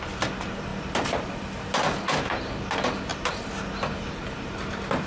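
Plastic fan grille of an air-conditioner outdoor unit being prised off its clips with a screwdriver and handled: a run of sharp plastic clicks and knocks, the loudest pair about one and a half seconds in and another quick cluster near the end.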